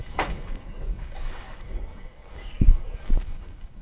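Handling noise as a vinyl LP is set down onto a turntable platter: irregular low thumps and bumps with a few sharp clicks, the heaviest knocks near the end.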